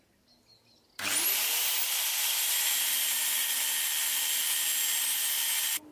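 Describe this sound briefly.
A handheld electric power tool working on a wooden floor panel.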